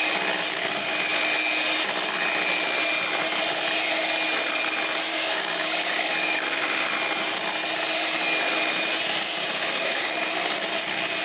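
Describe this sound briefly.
Electric hand mixer running steadily at one constant pitch, its beaters whisking a thin banana-and-cream ice-cream base in a glass bowl.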